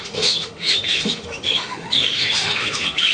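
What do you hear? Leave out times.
A flock of budgerigars chirping and chattering, a dense run of short, high calls overlapping one another.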